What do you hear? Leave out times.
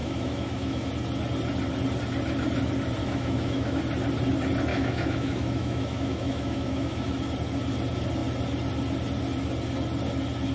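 Enco benchtop mill-drill running steadily while milling a shallow firing-pin relief into the edge of a brass cartridge case.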